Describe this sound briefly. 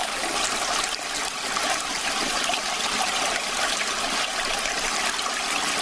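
A mountain stream flowing: a steady rush of water heard in separate cut shots.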